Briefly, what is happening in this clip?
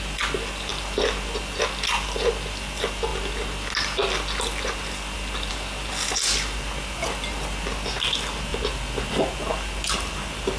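Close-up mouth sounds of eating fish with the fingers: chewing.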